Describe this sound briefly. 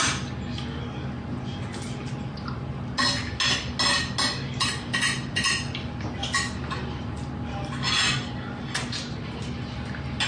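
Metal fork and knife clinking and scraping against a ceramic dinner plate while eating.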